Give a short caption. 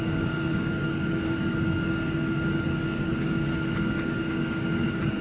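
Boeing 737-700's CFM56-7B jet engines at taxi idle, heard inside the passenger cabin: a steady drone with a few steady humming tones, as the airliner taxis after landing.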